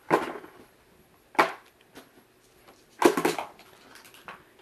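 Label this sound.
plastic toys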